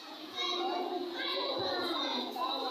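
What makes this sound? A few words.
children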